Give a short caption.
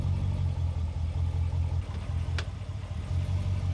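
Ram 1500 pickup's engine idling with a loud, deep, steady rumble.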